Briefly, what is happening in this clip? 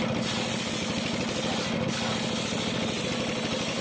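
Sawmill circular saw blade driven by a 24 hp diesel engine, ripping a mahogany board: the diesel runs steadily with a fast, even pulse under the hiss of the blade in the wood.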